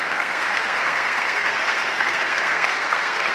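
An audience applauding, a steady even clapping that sets in suddenly just before and holds level.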